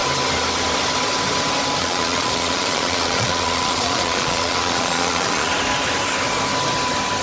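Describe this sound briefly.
Steady hiss and low hum with a thin, steady high tone.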